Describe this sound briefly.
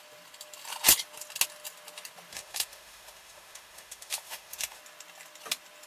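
Scattered small clicks and taps of hands handling wires and a plastic screw terminal block inside an LED lamp's metal housing.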